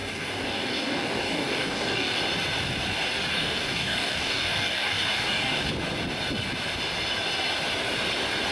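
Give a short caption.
Passenger coaches of an express train rolling past at speed.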